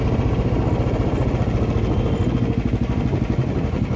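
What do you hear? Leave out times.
Motorcycle engine running as it is ridden, with a fast, even low-pitched pulsing.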